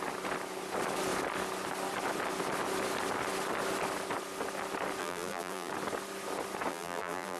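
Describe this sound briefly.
Motorboat engine of a 1985 Sea Sprite runabout speeding up.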